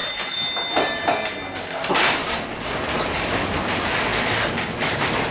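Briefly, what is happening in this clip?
A 1906 John Stephenson streetcar rolling along the track, heard from inside the car: a steady running rumble with irregular clacks and rattles from the wheels and the wooden body.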